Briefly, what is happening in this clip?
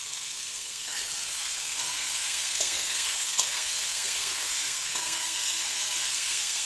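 Food sizzling as it fries in a black wok.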